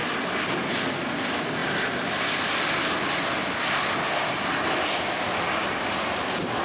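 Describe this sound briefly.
Turbofan engines of a FedEx MD-10-30 jet freighter spooling up.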